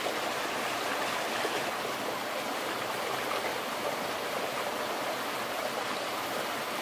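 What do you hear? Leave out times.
Forest stream flowing: a steady, unbroken sound of running water.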